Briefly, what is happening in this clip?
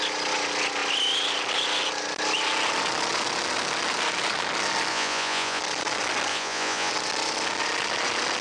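Rental go-kart engine running at racing speed. Its pitch falls and climbs again as the kart slows for corners and accelerates out of them.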